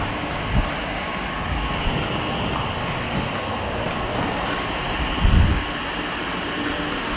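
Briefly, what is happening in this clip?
Stick vacuum cleaner running steadily: a continuous high whine over a rush of air, with a couple of low thuds from the floor head being moved.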